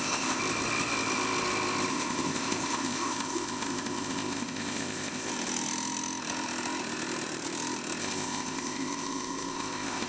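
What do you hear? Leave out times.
Off-road motorcycle engine running up close, its pitch rising and falling a little with the throttle.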